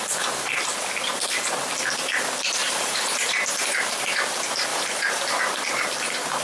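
A cat licking and lapping raw egg yolk from a plate: a run of small, irregular wet clicks and smacks, a few a second.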